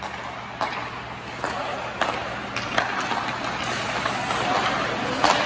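Ice hockey practice: skates scraping across the ice, with sharp clacks of sticks on pucks scattered through, the loudest about five and a half seconds in.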